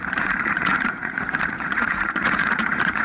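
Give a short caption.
Mountain bike riding fast down a rocky dirt trail, heard through a handlebar-mounted action camera: a steady rush of wind and tyre noise, broken by frequent clattering knocks from bumps.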